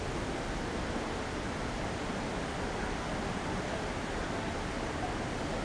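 White water of a mountain river rushing over boulders and down a small cascade: a steady, unbroken rush.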